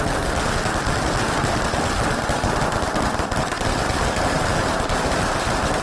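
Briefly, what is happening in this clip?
A long string of firecrackers (a ladi chain) going off on the road in a rapid, unbroken run of bangs.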